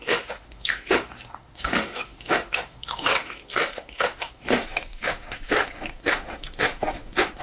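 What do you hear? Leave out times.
Close-miked wet chewing and crunching with many quick mouth clicks.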